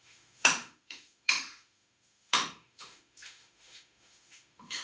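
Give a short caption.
Metal spoons clinking and scraping against ceramic bowls as two people mix and eat bibimbap.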